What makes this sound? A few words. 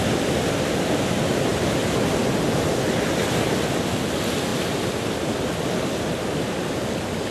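ocean waves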